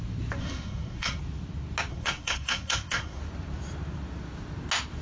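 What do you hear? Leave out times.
Light taps of a small hand-forged ball peen hammer: one tap.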